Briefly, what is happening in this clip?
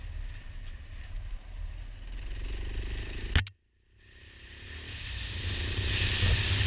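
Motorcycle being ridden, a steady rush of wind and engine noise picked up by an onboard camera.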